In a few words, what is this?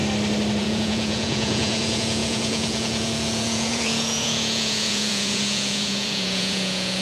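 tractor engine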